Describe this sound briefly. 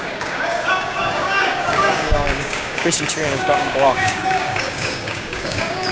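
Basketball game sounds in a gymnasium: a basketball dribbled on the hardwood court.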